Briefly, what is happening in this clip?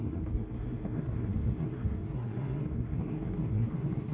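Motorcycle engine running steadily while riding along a road, a continuous low drone.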